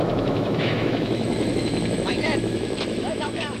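Loud battle sound from war footage: the deep, rumbling roar of a large explosion and its fireball carries on, with a rapid rattle in the first second.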